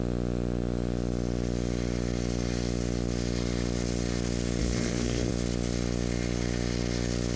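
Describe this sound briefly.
Steady electrical hum with a dense stack of overtones, unchanging throughout, as picked up on an old VHS tape's audio track.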